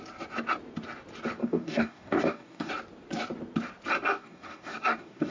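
Stone pestle pounding sliced fresh spices (turmeric, ginger, shallots, garlic, chilli) in a shallow stone mortar to make a spice paste. The strikes are dull, irregular thuds, about two to three a second, with a wet crushing sound between them.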